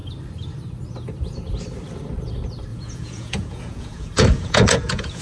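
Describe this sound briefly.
Handling noise from a camera being set down and propped on the ground: a few light rubs.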